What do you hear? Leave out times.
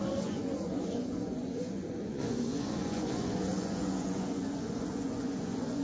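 A field of sprint cars racing on a dirt oval, several V8 engines heard at once, their pitches rising and falling.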